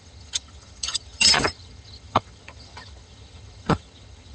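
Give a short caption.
Scattered sharp clicks and knocks as small steel parts and hand tools are handled and set down on a metal workbench while an old wooden spirit level is taken apart.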